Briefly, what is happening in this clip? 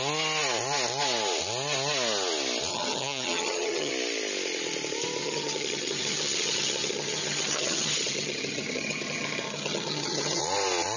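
Stihl chainsaw cutting through a tree trunk, its engine revving up and down again and again as it works under load.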